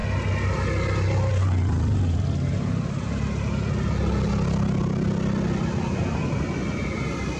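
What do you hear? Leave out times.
Engines of passing motor vehicles.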